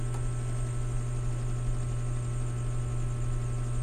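TCL CRT television running on an empty channel: steady static hiss from its speaker over a loud, constant low mains hum.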